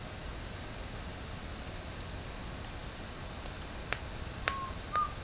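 Computer mouse button being clicked: a few single clicks at first, then quicker repeated clicks in the last two seconds, some followed by a brief tone.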